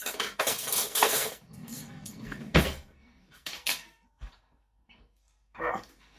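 Metal cutlery rattling as a kitchen utensil drawer is rummaged through, then one sharp knock about two and a half seconds in. After it come a few scattered light clinks and taps of utensils.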